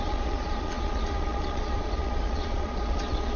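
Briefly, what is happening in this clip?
Ballast cleaner work train working slowly along the track, its machinery giving a steady drone with a held whine and many small irregular clicks.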